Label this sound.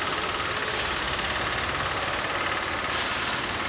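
construction machinery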